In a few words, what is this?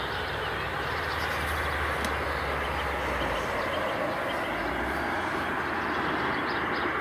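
road traffic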